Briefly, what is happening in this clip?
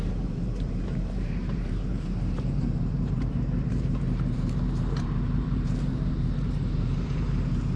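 A car running steadily.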